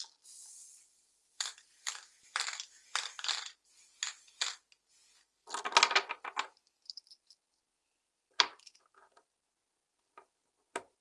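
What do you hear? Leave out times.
Metal machine-gun ammunition belt clinking and clattering as it is handled and laid out on a wooden bench.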